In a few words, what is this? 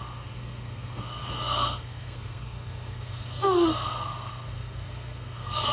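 woman breathing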